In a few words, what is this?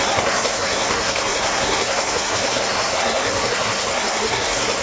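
braiding machine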